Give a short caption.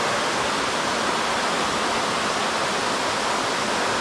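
Creek water rushing steadily through a run, an even hiss that does not change.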